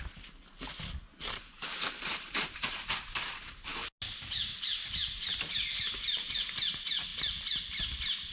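Dry leaves and twigs rustling and crackling as they are handled. After a brief cut about halfway through, a bird calls in a rapid series of short high notes, about five a second, for some four seconds.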